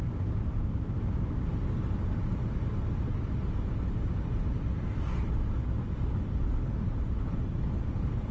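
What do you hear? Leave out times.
Steady road noise of a Suzuki Hustler driving at speed: an even low rumble of tyres and wind.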